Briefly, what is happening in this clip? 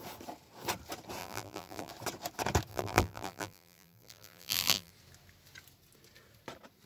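Irregular clinks, scrapes and rustles of hand work on a car: tools and metal and plastic parts being handled while an ABS wheel speed sensor is changed.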